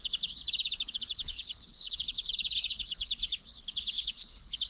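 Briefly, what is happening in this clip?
European goldfinches singing: fast twittering phrases, one after another with only brief pauses.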